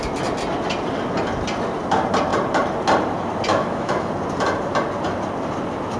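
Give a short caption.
Freight train's container wagons rolling past on the rails.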